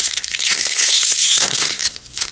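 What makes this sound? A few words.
card pack wrapper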